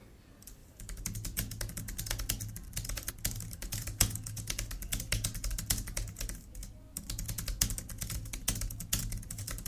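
Logitech Craft low-profile membrane keyboard with scissor-mechanism keys being typed on fast: a rapid, uneven stream of short key clicks that starts about half a second in.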